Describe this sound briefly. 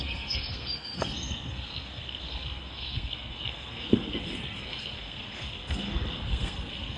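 A cricket-like insect chirping in a steady, rapid pulse.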